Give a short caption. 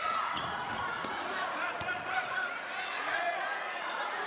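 Live basketball game sound in a gymnasium: many overlapping voices from players and crowd, with a basketball bouncing on the hardwood floor.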